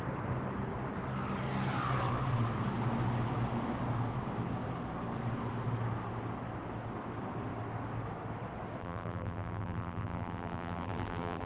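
Road traffic: a steady drone of car engines and tyre noise, with one vehicle passing close about one and a half seconds in, its pitch falling as it goes by.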